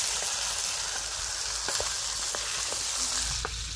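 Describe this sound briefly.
Duck and vegetables sizzling in a hot wok over a wood fire, stirred with a wooden spatula that gives a few sharp knocks on the pan.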